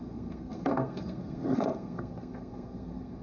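Two knocks about a second apart: kitchenware being handled and set down on a table while mixing ingredients.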